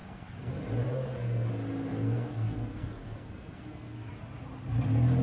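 Motor vehicle engines passing close by on a street. One loud pass comes about a second in and another near the end.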